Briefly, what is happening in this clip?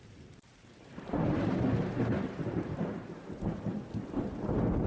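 Thunderstorm: steady rain.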